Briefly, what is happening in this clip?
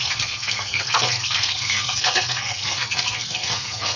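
Raw chicken pieces sizzling in hot frying oil in a wok as they are laid in, a dense hiss with scattered pops and crackles.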